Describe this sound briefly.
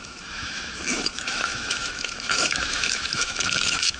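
Rustling and crunching of a person moving on foot, with clothing and gear rubbing close to the microphone and many irregular small crackles and clicks.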